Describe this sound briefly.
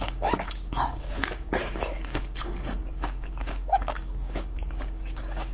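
Close-miked crinkling and crackling of clear wrapping being handled and peeled off red, bead-filled jelly sweets: dense, irregular, sharp clicks throughout.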